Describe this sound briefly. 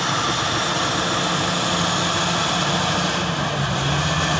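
Crawler bulldozer's diesel engine running steadily while it pushes earth.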